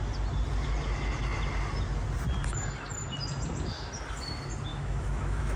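Outdoor ambience: a steady low rumble, with a few short, high bird chirps about halfway through.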